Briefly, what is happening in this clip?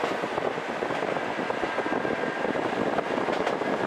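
KiHa 40-series diesel railcar running along the line, heard from inside the passenger cabin: a steady, loud rumble of the engine and the wheels on the rails.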